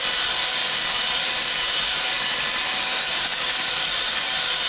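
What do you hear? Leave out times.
Electric hand mixer running at a steady whine, its beaters working a thick mixture of crushed pineapple, vanilla instant pudding mix and pineapple juice in a glass bowl.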